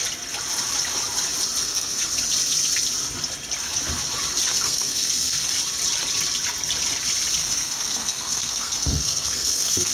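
Handheld shower sprayer running water onto a cat's wet fur in a bathtub during a rinse: a steady, loud rush of spray.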